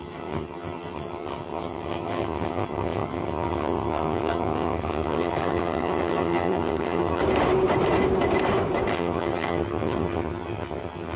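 ED20 electric locomotive hauling a short train of wooden freight wagons past, its wheels clicking over the rail joints. The sound grows louder as the train nears, is loudest as it passes about five and a half to eight and a half seconds in, then fades.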